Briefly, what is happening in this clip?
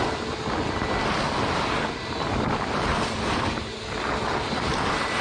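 Plastic poly tarps rustling and crinkling in uneven bursts as brush clippings are gathered and bundled into them, with wind on the microphone. A faint steady hum runs underneath.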